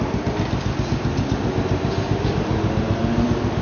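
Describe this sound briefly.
Yamaha SR single-cylinder motorcycles riding off.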